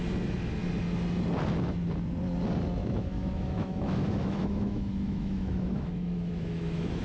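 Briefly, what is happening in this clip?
Kawasaki Ninja ZX-10R's inline-four engine running while riding, its note rising and falling with the throttle, over wind rushing past.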